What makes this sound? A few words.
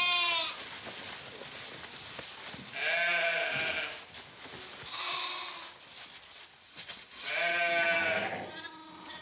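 sheep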